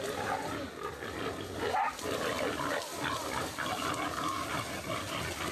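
Wild boar squealing and grunting in a struggle with pig-hunting dogs.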